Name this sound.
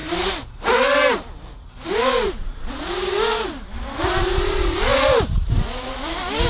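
quadcopter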